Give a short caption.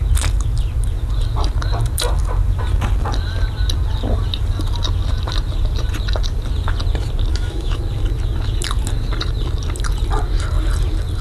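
Close-miked chewing of spicy fried flat rice noodles, with many short wet mouth clicks and smacks, over a steady low hum.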